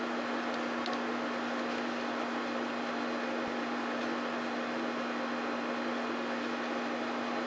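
Steady background hiss with a constant low hum, and one faint click a little over half a second in.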